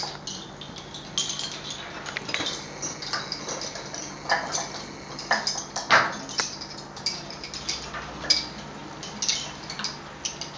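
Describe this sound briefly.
Wooden lace bobbins clicking and clattering against one another as lacemakers cross and twist the pairs on bobbin-lace pillows, in irregular quick clusters of small clicks.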